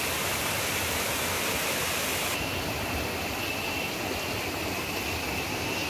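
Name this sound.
stream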